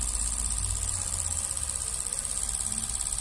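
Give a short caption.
Fuel injector test bench running a flow test, with four injectors spraying test fluid into graduated cylinders. It makes a steady mechanical hum with a low rumble and a strong, even high hiss.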